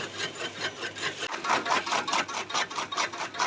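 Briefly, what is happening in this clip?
Electric chaff cutter chopping dry maize stalks: a rapid, regular run of crunching cuts over the steady hum of its motor.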